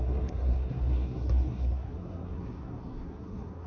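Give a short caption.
Low rumble of wind buffeting the microphone while a baitcasting reel is cranked to retrieve a spinnerbait.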